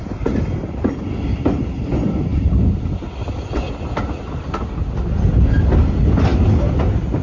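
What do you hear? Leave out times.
Passenger carriage of a steam-hauled heritage train running along the line, heard at an open window.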